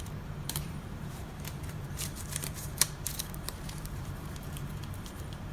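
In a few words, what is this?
trading cards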